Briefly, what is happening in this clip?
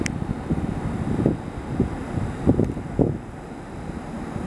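Wind buffeting the camera microphone in irregular gusts.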